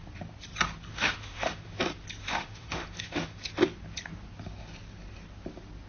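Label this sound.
ice crunching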